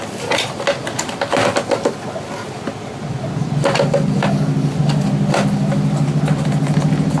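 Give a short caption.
Plastic clicks and knocks of a Panasonic Palmcorder PV-L559 VHS-C camcorder being handled and its buttons pressed.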